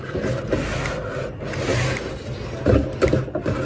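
Products and packaging being handled and shifted inside a cardboard box: rustling and scraping, with a knock about three seconds in.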